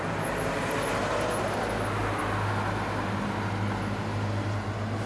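Street traffic noise, a steady rush of passing vehicles, with a steady low hum underneath. It starts and stops abruptly with the camcorder's cut.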